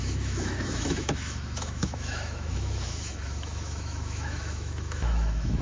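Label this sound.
vehicle engine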